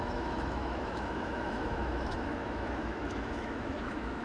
Sound effects > Vehicles
Uniform audio of bus moving, recorded with iphone 8
driving, vehicles